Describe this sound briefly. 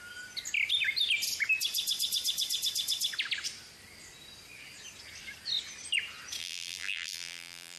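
Songbirds chirping and singing in repeated bursts of short sweeping high notes.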